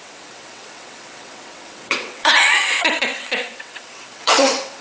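A baby's short cough-like, throaty noises mixed with brief squeaks, in a quick cluster about two seconds in and one more burst near the end.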